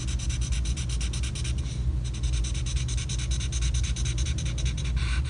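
Black felt-tip marker scribbling back and forth on paper in quick, even strokes, shading an area solid black. The strokes break briefly about one and a half seconds in and stop just before the end.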